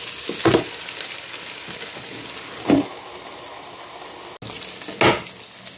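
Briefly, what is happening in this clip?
Beef mince kebabs sizzling on an electric contact grill.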